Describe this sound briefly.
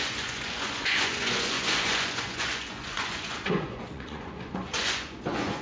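Thin plastic bag crinkling and rustling as a laptop charger is pulled out of it.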